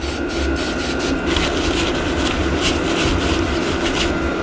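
Short hissing strokes of an aerosol cleaner sprayed onto a diesel heater's aluminium housing, followed by a paper towel wiped over the metal. A steady hum runs underneath.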